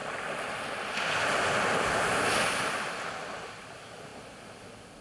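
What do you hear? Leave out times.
Small sea waves breaking and washing up a sandy beach.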